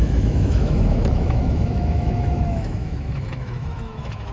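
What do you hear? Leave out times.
Cessna 208 Caravan's Pratt & Whitney PT6A turboprop engine, heard from inside the cabin, running at idle with a low rumble and a steady whine.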